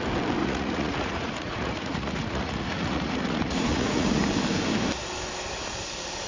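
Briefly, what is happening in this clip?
Jet airliner engine noise from a British Airways Airbus A319 landing on a wet runway, mixed with storm wind buffeting the microphone and heavy rain drumming on an umbrella held over it, a steady dense rush.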